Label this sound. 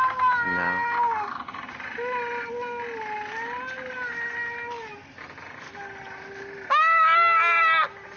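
singing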